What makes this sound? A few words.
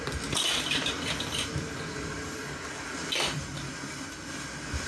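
toys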